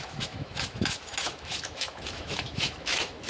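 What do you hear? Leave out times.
Scales being scraped off a large wild red sea bream with a wooden-handled fish scaler.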